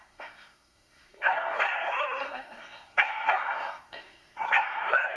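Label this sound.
dog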